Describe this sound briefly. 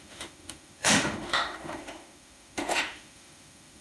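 Irregular clacks and clinks of kitchen things being handled around a stainless steel mixing bowl with a wire whisk in it, with quiet gaps between, as the plastic screw cap is taken off a carton of ryazhenka and set down on the table.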